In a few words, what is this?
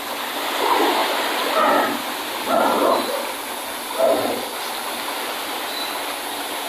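animal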